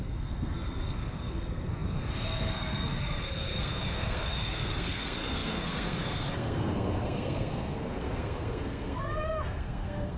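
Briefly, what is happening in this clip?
KLM Airbus A330-300 on final approach passing low overhead.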